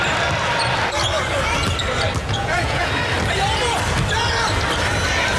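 Arena sound of a basketball game: a ball bouncing on the hardwood court with scattered thuds over the continuous chatter and noise of the crowd.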